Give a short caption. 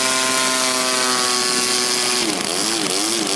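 DLE 20cc single-cylinder two-stroke gas engine of a large model airplane idling.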